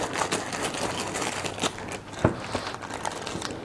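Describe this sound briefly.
Plastic Ziploc bag worn over the fingers crinkling as it rubs Sno-Seal wax into a leather work glove: a steady, quiet crinkling crackle made of many small clicks.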